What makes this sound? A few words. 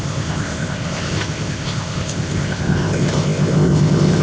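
traffic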